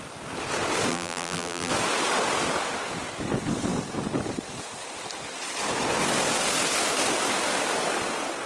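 Wind buffeting the microphone over the sound of waves washing on the shore: a steady rushing noise that swells twice, with choppy gusts in between.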